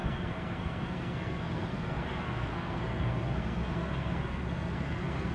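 Steady low rumble of vehicles, with no distinct events, growing a little stronger about halfway through.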